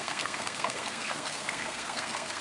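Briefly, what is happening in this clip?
Muddy water swirling and draining down a whirlpool hole, a steady rush and trickle of water.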